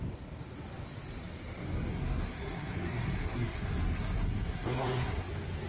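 Steady rumble of street traffic, with one short pitched sound standing out about five seconds in.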